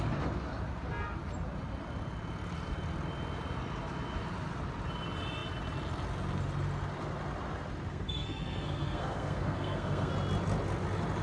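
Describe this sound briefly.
Busy road traffic passing close by: cars, motorcycles and auto-rickshaws, with a steady rumble of engines and tyres. Short vehicle horn toots sound several times.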